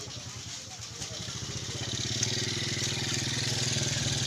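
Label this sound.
motorcycle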